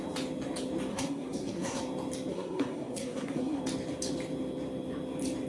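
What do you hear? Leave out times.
Close-miked eating with the hand: chewing, lip smacks and wet mouth clicks, irregular and many, with fingers squishing rice, over a steady low hum.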